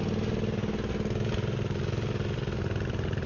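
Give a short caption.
Motor vehicle engine running steadily.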